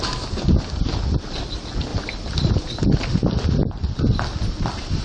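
Footsteps going down stairs and onto a tiled floor, about two steps a second.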